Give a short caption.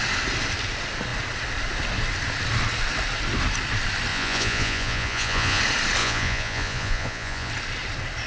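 Rushing whitewater of a river in flood, heard from an inflatable kayak running the rapids, with wind rumbling on the microphone and a few brief knocks.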